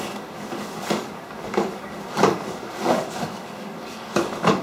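Cardboard boxes and packaging being handled: irregular short knocks, scrapes and rubs as small boxed parts are lifted out of a drone's packing box.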